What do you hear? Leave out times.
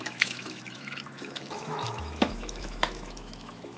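Water running from a bathroom sink tap into the basin and being splashed by hands during face washing, with a few sharp clicks.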